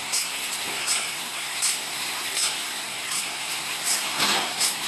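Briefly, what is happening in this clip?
Automatic band saw blade sharpening machine running.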